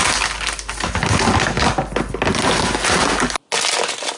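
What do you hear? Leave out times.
Packaging being torn open and crinkled in several separate bursts, between light clicks and knocks of things being handled.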